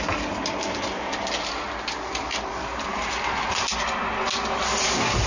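Low background hiss with a few faint scattered clicks and knocks, then a louder brief scuffing noise near the end.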